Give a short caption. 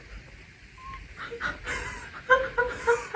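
Cat giving short, quiet chirping calls.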